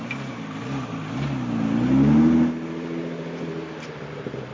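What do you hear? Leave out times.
Nissan GT-R's twin-turbo V6 through an Akrapovič exhaust, running at low revs while the car rolls slowly.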